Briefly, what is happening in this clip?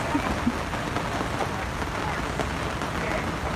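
Rain starting to fall: a steady hiss with scattered drops ticking.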